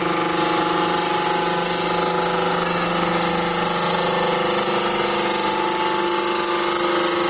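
Hydraulic drum press's power unit running: an electric motor and hydraulic pump giving a steady hum with a whine on top, while the ram presses a steel drum flat.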